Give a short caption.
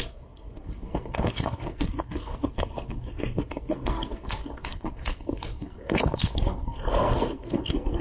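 Close-miked eating: a person biting and chewing sauce-coated skewered food, a dense, irregular run of sharp clicking mouth sounds.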